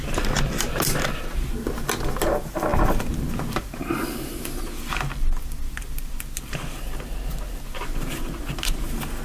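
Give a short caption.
Multimeter and test leads being handled on a wooden bench: scattered clicks and knocks with rustling.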